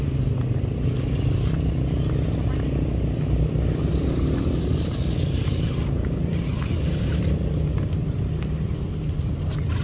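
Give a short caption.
Outdoor ambience: a steady low rumble throughout, with indistinct voices of people nearby.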